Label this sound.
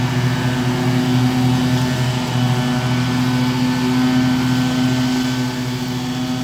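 lawn mower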